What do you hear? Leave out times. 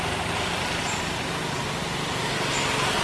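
Engine noise of passing road traffic.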